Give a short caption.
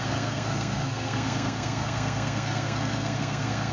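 Bizon Gigant combine harvester running steadily while cutting grain: its diesel engine and machinery make an even, unbroken low drone.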